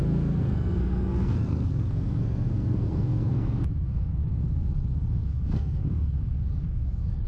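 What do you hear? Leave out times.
Kawasaki Vulcan 1700 Vaquero's V-twin engine running while riding, with wind rush, its pitch rising and falling as the engine speed changes.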